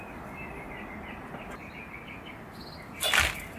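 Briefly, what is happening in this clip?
Sharp knocks and metal rattles from sledgehammers tethered on elastic tool lanyards being dropped from a stepladder and jerked to a stop.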